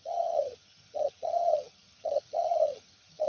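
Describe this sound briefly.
Spotted dove cooing.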